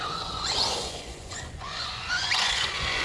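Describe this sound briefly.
Arrma Outcast 6S brushless RC truck driving in bursts, its motor and drivetrain whining and rising in pitch each time it accelerates, over a rough scraping noise. The drivetrain sounds crunchy, which the owner takes for a worn center differential.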